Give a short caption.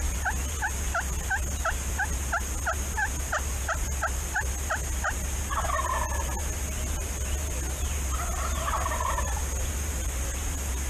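Wild turkey calling.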